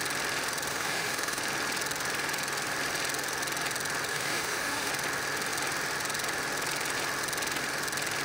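8mm film projector running: a steady mechanical whirr with a fast, even clatter over a low hum and hiss.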